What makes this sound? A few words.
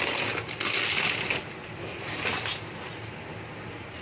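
plastic bag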